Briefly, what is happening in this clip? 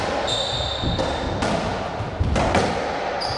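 A racketball rally: the hollow rubber ball smacks off rackets and the court walls several times, and a few high squeaks come from shoes on the wooden floor.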